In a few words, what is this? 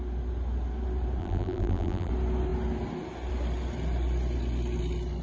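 diesel railcar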